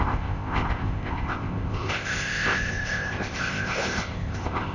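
Loaded Herzog gravel hopper cars rolling past on the rails, their wheels giving a steady rumble with faint clanks. A thin, high wheel squeal rises out of it about two seconds in and holds for a couple of seconds.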